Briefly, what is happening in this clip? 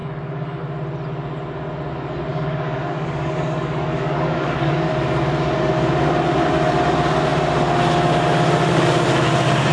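Diesel-electric freight locomotive, a class 335 Euro4000 with an EMD two-stroke V16 engine, approaching with a train of empty tank wagons.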